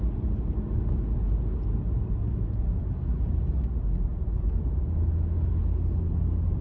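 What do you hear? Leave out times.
Honda Civic Type R FN2 heard from inside the cabin while being driven: a steady low rumble of engine and road noise.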